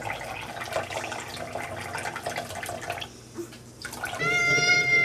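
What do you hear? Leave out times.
Sphynx cat yowling.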